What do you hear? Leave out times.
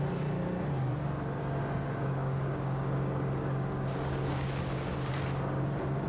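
Detroit Diesel 6V92TA two-stroke V6 of an MCI Classic bus heard from inside the passenger cabin. The engine idles low.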